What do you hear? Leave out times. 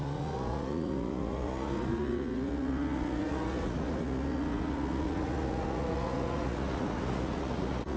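Kawasaki Z900's inline-four engine under hard acceleration at full throttle, its note climbing steadily through the gears.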